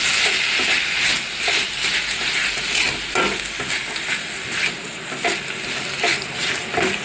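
A metal spoon stirring and scraping in a stainless steel pan, mixing mayonnaise into sautéed vegetables, with irregular clinks and one sharp clink about three seconds in. A steady faint sizzle runs underneath from the pan on the heat.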